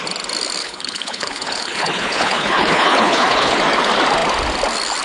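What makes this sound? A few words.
waves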